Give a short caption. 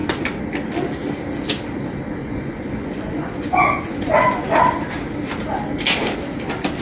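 Exam gloves being pulled on and worked over the hands.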